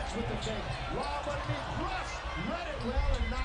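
Sounds of live NBA play on a hardwood court: a basketball bouncing, with arena crowd noise and indistinct voices.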